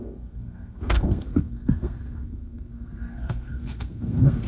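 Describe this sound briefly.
Low road and engine rumble inside the cabin of a moving 2014 Hyundai Tucson, with scattered knocks and clicks from handling.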